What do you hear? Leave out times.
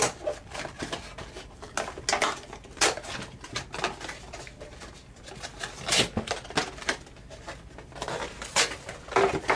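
A cardboard trading-card box being torn open and its foil-wrapped card packs handled and stacked on a countertop: crinkling, tearing of cardboard, and many light clicks and taps.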